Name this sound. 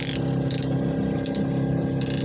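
fishing reel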